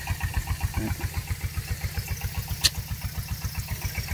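A small engine running steadily, with an even low thudding of about seven beats a second. A single sharp click comes about two and a half seconds in.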